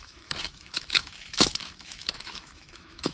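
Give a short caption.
Short-handled digging adze chopping and scraping into forest soil, roots and leaf litter: a string of irregular crunching strikes.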